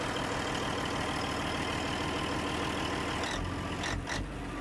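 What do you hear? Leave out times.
CAT 3406B six-cylinder diesel idling steadily, freshly fitted with a new exhaust manifold and running with no leaks.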